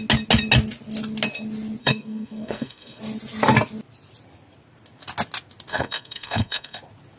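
Hatchet chopping small pieces of wood in quick light strikes, about five a second, stopping about a second in. Later, split sticks of kindling knock and clatter together as they are handled, in two short clusters.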